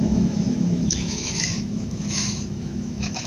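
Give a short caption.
Kittens licking and nibbling at each other's fur close to the microphone.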